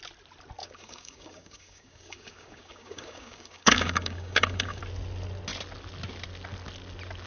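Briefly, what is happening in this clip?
Hot cooking water being poured off a metal pot of boiled long sea-snail shells, in two loud splashing gushes.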